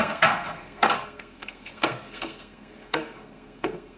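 Plastic side panel of a De'Longhi Perfecta espresso machine being fitted onto its frame: a handful of sharp, irregular plastic knocks and clicks as the panel's hooks are worked into the slots.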